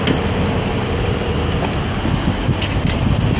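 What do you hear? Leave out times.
Handling noise from a body-worn camera as its wearer moves and handles things: a steady background hiss with scattered small clicks and jingles of gear.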